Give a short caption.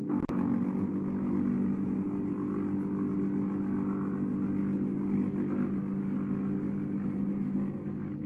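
Bandit 990 brush chipper running.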